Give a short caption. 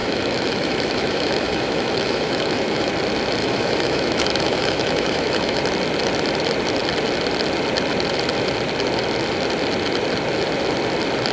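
Buell 1125R motorcycle cruising at a steady speed: a steady rush of wind and road noise on the bike-mounted microphone, with the 1125 cc V-twin engine running underneath.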